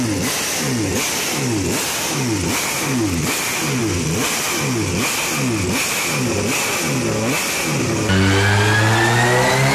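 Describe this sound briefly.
Aurora Hellfire V8 motorcycle engine idling steadily.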